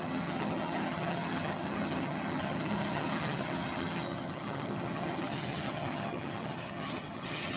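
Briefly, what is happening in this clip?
Double-stack container freight train rolling past at close range: a steady rumble and clatter of steel wheels on the rails and of the cars, with scattered clanks.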